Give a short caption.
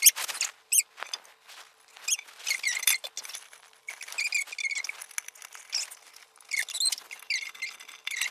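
Fast-forwarded sound of plastic toilet-seat and bidet parts being handled and fitted: a quick, irregular run of clicks and high-pitched squeaks.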